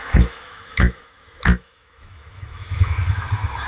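Evenly spaced thumps, about three every two seconds, stopping a little under two seconds in; then the steady low rumble of skateboard wheels rolling on asphalt.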